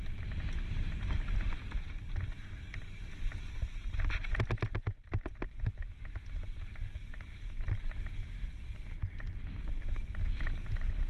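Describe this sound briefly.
Mountain bike descending a dirt singletrack: a steady rumble of wind on the microphone and tyres on dirt.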